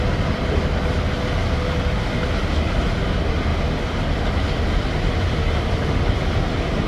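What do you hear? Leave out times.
Steady low rumble of the ferry Nissos Aegina's engines as it manoeuvres to berth, with faint steady tones above it.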